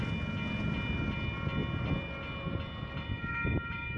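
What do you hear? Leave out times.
Union Pacific freight train rolling past with a steady low rumble and rail noise.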